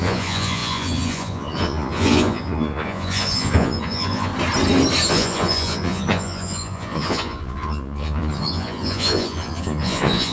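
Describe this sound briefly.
Bulldozer's diesel engine running under load, with steel crawler tracks clanking and squealing amid irregular knocks.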